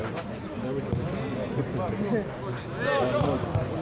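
A football being kicked: a sharp thud about a second in and more thuds near the end, under spectators talking and calling out, with louder shouts near the end.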